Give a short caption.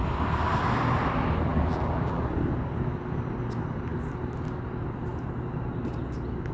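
A car passing.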